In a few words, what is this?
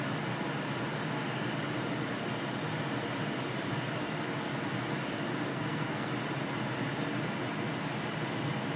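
fan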